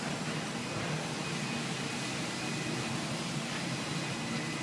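Trumpf Trumatic HSL 2502 C twin-head CNC laser cutting machine running: a steady mechanical hum and hiss with faint high whistling tones.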